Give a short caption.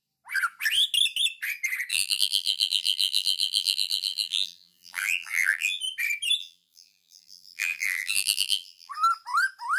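White-rumped shama (murai batu) singing loudly in separate phrases with short pauses between them. The phrases mix fast ticking trills, down-slurred whistles, a run of repeated notes and a few longer held notes.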